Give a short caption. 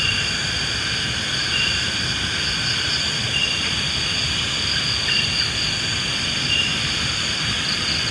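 Night insects chirping.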